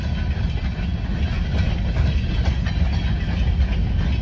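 A freight train of covered hopper cars rolling past: a steady low rumble of steel wheels on the rails, with faint scattered clicks.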